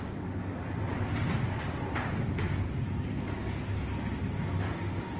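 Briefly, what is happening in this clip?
Ghost train ride car rumbling and rattling along its track, with repeated sharp knocks and clacks.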